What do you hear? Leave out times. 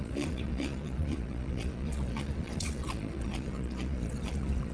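A person chewing a mouthful of food with crisp, wet crunches of raw vegetable.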